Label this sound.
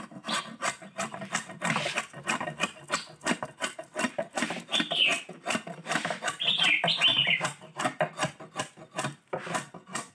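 machete chopping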